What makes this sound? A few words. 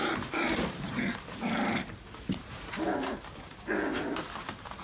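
puppies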